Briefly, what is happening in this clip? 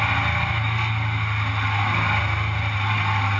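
Sandrail buggy's engine running steadily while driving on pavement, with wind and road noise in the open frame.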